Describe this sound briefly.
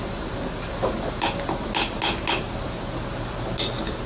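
Metal spoon clinking lightly against a glass dish while cutting into a soft pudding.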